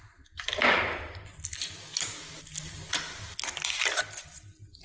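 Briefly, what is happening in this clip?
Soft clear slime squeezed and pressed by hand, making wet squishes and sticky clicking pops.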